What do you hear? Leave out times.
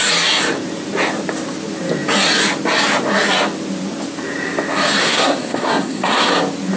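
Felt-tip marker strokes rasping across paper on a clipboard, in separate strokes of varying length.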